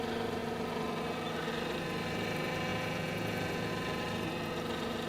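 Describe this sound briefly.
NEMA 23 Compumotor stepper motor turning a microscope's fine-focus knob through a timing belt, running at a constant speed with a steady whine of several tones.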